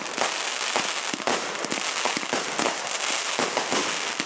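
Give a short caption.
Consumer firework cake barrage firing a rapid, dense run of shots and bursts, one after another with barely a gap.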